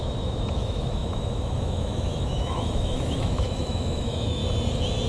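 Eachine E58 mini quadcopter's motors and propellers whining steadily at a distance, the pitch wavering slightly as the drone holds against the wind, over a low wind rumble on the microphone.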